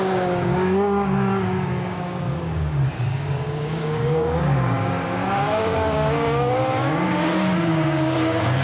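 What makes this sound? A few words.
race car engines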